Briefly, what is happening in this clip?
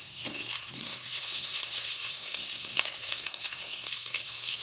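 Chopped onion, ginger-garlic paste and green chillies sizzling in hot oil in a non-stick karahi: a steady crackling hiss, with a spatula scraping and stirring through the mixture now and then.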